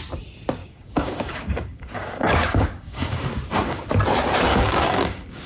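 Paper and cardboard packaging being handled: booklet pages rustling and items shifted in a cardboard box, with a few knocks, the sharpest about two seconds in.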